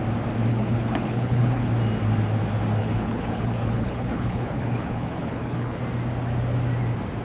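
Steady outdoor noise with a low, even hum, like an idling engine or generator, which stops shortly before the end. A single sharp click comes about half a second in.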